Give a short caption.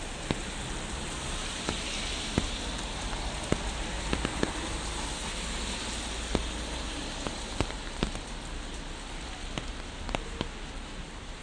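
Steady rain hiss with irregular sharp taps of drops striking an umbrella overhead, over a low steady city rumble.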